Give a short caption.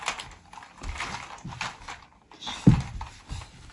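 Soft knocks and rustles of a toddler playing with a plastic toy on a carpeted floor.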